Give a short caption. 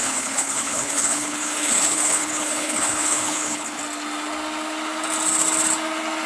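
Electric hand mixer running at a steady speed, its beaters whipping egg whites into a foam in a stainless steel bowl.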